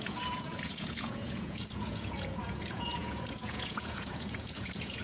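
Water from a garden hose running and splashing onto wet concrete and a wet baby monkey's fur, with steady trickling and many small irregular drips and splashes as hands rinse and rub it.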